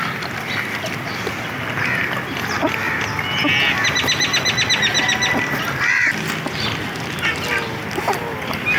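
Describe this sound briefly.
Short animal calls.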